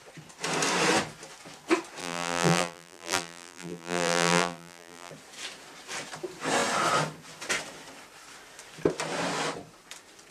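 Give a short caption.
Heavy metal elevator motor being shoved and slid across a plywood board, scraping and knocking against the wood in a dozen or so irregular bursts as it is worked into place.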